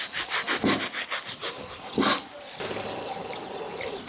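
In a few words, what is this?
knife chopping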